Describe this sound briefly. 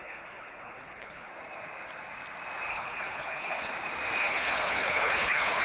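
Airbus A300-600 freighter's twin turbofan engines at takeoff power during the takeoff roll, growing steadily louder as the aircraft approaches.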